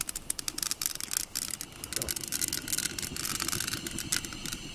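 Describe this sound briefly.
Irregular crackling and snapping of small twigs being fed into and burning in a Kelly Kettle's fire base.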